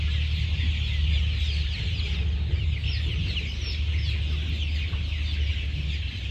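A large flock of young Golden Misri chicks cheeping together: a dense, steady chorus of short high peeps over a low steady hum.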